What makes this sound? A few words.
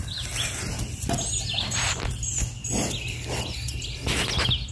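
bird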